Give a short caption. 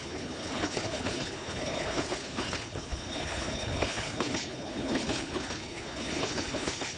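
A level-crossing warning signal ringing steadily with high tones.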